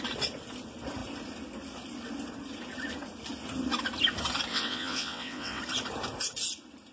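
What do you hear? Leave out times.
Budgerigars chattering and chirping in an aviary over a steady low hum.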